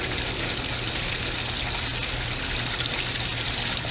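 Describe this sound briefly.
Steady trickling water from a backyard koi pond, with a low steady hum underneath.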